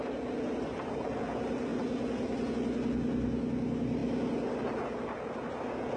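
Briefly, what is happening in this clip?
Ferry engine running with a steady hum, under wind buffeting the phone's microphone on the open deck.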